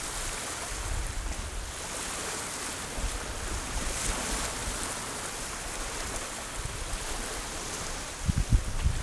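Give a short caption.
Small bay waves lapping and washing over a sandy, rocky shore, a steady hiss.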